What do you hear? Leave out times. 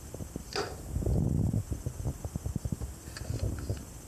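Handling of a small die-cast miniature cash register on a stone countertop: scattered light clicks and knocks, with low rumbling handling noise on the microphone.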